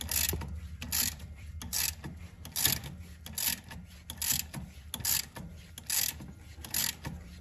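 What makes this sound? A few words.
ratchet wrench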